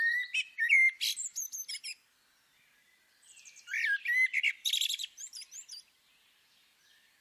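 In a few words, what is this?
songbird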